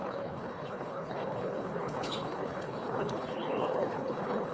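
Small nitro RC engine (an O.S. glow engine) running steadily at idle, a constant whine that wavers slightly in pitch; the owner says it is loading up. Faint bird chirps now and then.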